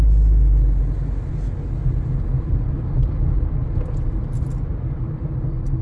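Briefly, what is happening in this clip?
Car on the move: a steady low road rumble, with a few faint, short clicks through it.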